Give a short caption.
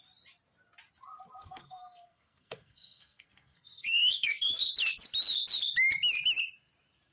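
Oriental magpie-robin (kacer) calling.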